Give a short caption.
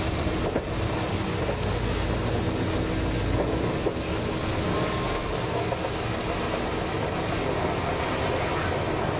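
BelAZ-75710 ultra-class mining dump truck tipping its load: its engines run under load while the rock pours out of the raised body as a loud, steady rushing noise.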